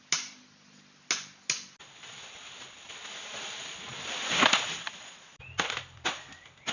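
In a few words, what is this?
bamboo chopping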